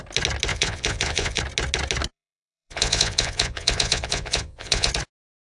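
Typewriter keys striking in two quick, even runs of about five strokes a second, with a short pause between. The typing stops dead about five seconds in.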